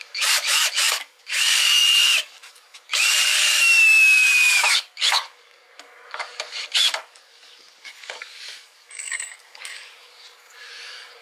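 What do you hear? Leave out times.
Electric drill run in several short trigger bursts.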